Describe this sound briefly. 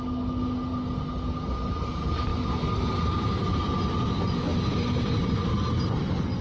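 Siemens Desiro ML (class 460) electric multiple unit pulling away.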